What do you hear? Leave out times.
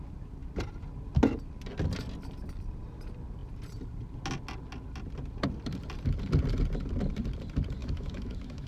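Clicks, knocks and clatter of fishing gear being handled in an aluminium fishing boat, over a steady low rumble.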